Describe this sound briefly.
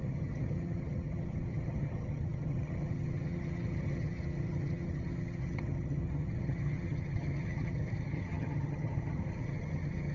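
Motorboat engine running steadily, a constant low hum.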